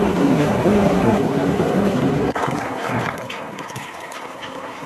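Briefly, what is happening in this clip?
Strong wind buffeting the microphone in a snowstorm: a loud, steady rumble.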